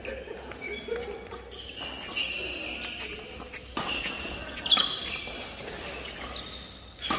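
Badminton doubles rally: sharp racket strikes on the shuttlecock and shoes squeaking on the court floor, the loudest squeal coming about five seconds in.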